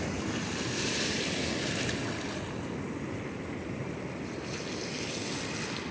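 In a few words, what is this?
ocean surf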